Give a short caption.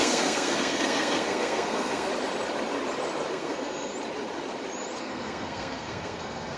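Freight cars rolling past, steel wheels on the rails.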